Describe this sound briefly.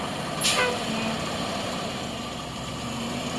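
Engine of a medium-duty tandem-axle grain truck running as the truck pulls away and drives past.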